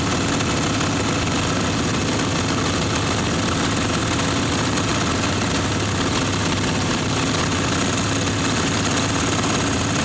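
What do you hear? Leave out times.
Racing lawn mower's engine idling steadily, heard up close from on board the stationary mower.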